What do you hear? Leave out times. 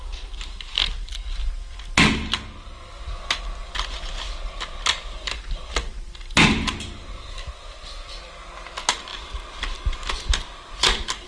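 A ceiling sheet being worked into a wall-edge profile with a hand tool: a run of irregular clicks and taps.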